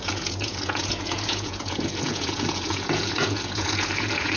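Wooden spatula stirring a simmering tomato sauce in a frying pan, the sauce sizzling steadily with small ticks and scrapes. Two sharp knocks come about three seconds in.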